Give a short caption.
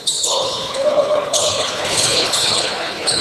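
Basketball bounced a few thuds on a hardwood gym floor as a player readies a free throw, with sneakers squeaking.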